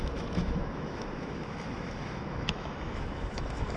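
Wind rumbling on the microphone, with a few sharp clicks in the first half-second, another about two-thirds of the way in, and fainter ticks near the end.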